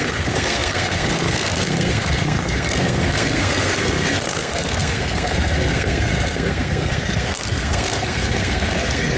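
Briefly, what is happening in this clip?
Dirt bike engine running under varying throttle, its revs rising and falling as it rides over rock and sand.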